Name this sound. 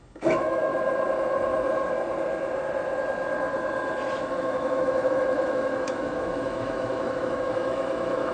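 lathe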